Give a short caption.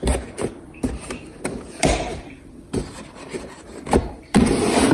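Hands working a cardboard motherboard box and its cardboard insert, with crinkling of a plastic anti-static bag: an irregular string of taps, knocks and rustles.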